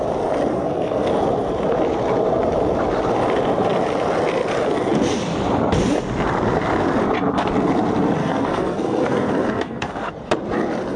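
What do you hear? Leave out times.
Skateboard wheels rolling over asphalt and paving slabs, broken by many sharp clacks of the board popping and landing during flatground tricks. The sound changes abruptly a few times.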